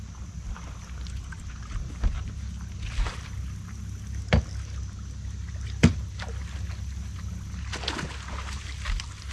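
A hooked bass splashing at the water's surface while it is played and netted, over a steady low rumble. Two sharp knocks about a second and a half apart near the middle are the loudest sounds.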